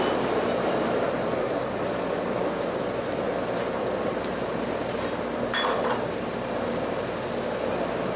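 Shrimp sizzling on hot stones in a stainless steel pot while Shaoxing wine burns off over them, a steady hiss. About six seconds in there is one sharp metallic clink.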